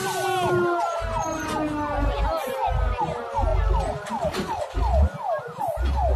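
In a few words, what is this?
siren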